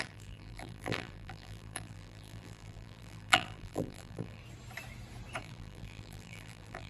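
A metal wrench clicking and tapping against carburetor mounting nuts while they are loosened: a handful of irregular sharp clicks, the loudest a little past three seconds in, over a low steady hum.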